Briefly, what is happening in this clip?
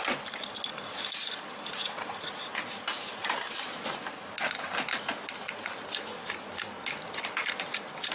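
Small plastic and metal parts of a handheld device being handled by hand.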